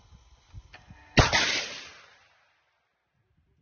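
Launch of a guided anti-tank missile: one sharp, loud blast about one and a half seconds in, dying away over about a second.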